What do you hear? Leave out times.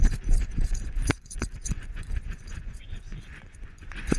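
Metal harness rings and tags on a running beagle's collar jangling and clicking with its strides, over a low rumble of the harness-mounted camera being jolted along.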